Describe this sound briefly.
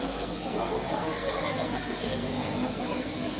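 Several people talking at once in a hall: overlapping, indistinct conversation and greetings at a steady level.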